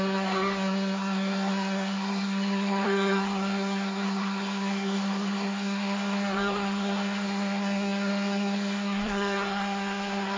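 Random orbital sander running steadily on a spalted maple board, sanding down epoxy-filled imperfections in the tabletop: an even motor hum.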